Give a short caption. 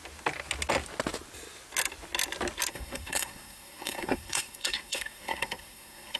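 Light metal clicks, clinks and knocks of a chainsaw mill's frame being handled and adjusted by hand, coming irregularly.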